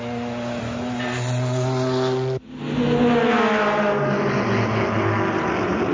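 Group C sports-prototype race car engines running at high revs on the track. The sound breaks off abruptly about two and a half seconds in, then picks up with another car, whose pitch sweeps down as it passes near the end.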